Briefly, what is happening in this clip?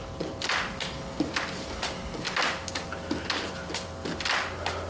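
Soft hand taps from plank shoulder taps.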